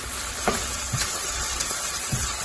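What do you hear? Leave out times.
Sliced onion and jalapeño sizzling in hot oil in a frying pan, being sautéed until slightly soft.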